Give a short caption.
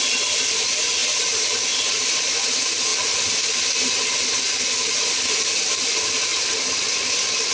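Keema, masala and mustard oil cooking in an open pressure cooker over the flame, giving a faint, steady sizzle.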